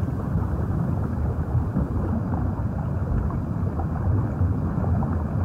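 Underwater ambience: a steady low rumble and hiss of moving water, with a few faint crackles.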